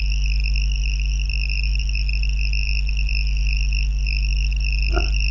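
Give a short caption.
Steady background noise with no speech.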